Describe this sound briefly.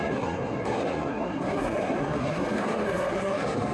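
Metro train running past at close range in the tunnel: a loud, continuous rumble of wheels on rails.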